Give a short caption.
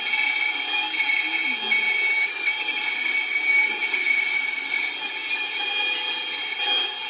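Bandsaw running and cutting through a wooden instrument back as the board is fed through the blade: a steady high-pitched whine with the rasp of the blade in the wood.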